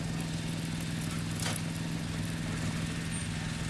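A steady low mechanical hum with evenly stacked tones, engine-like and unchanging, with one brief click about one and a half seconds in.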